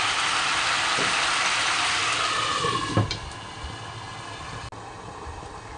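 Spiny gourd curry sizzling in an open nonstick kadai, then a knock about three seconds in as a glass lid is set on the pan. After that the simmering goes on, fainter and muffled under the lid.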